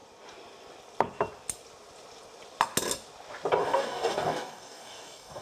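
Butter and minced garlic sizzling in a cast-iron skillet, with a scatter of sharp metal clicks and clinks against the pan as the garlic is stirred with tongs, busiest about two-thirds of the way through.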